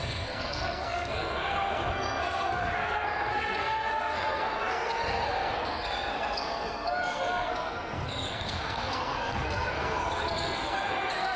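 Live basketball game in an echoing gym: sneakers squeaking in short, high chirps on the hardwood floor and the ball bouncing, over a steady hubbub of voices from players and spectators.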